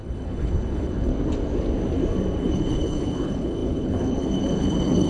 Sound effects > Vehicles
Outdoor recording of a tram at the Helsinki Päärautatieasema tram stop. Captured with a OnePlus 8 Pro using the built‑in microphone.